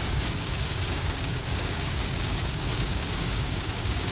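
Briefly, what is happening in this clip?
Heavy rain on a moving car, heard from inside the cabin: a steady rush of rain over a low road rumble.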